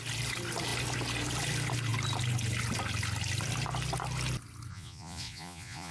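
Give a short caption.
A knife cuts through a block of tofu, tapping a plastic cutting board a few times.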